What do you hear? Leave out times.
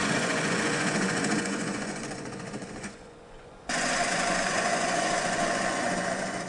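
Bowl gouge cutting movingui wood on a spinning wood lathe: a steady rough scraping hiss of the cut over the hum of the lathe motor.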